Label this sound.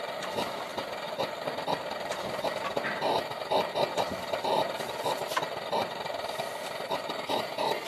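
tractor engine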